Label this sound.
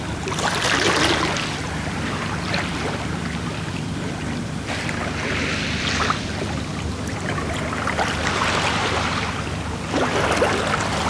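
sea waves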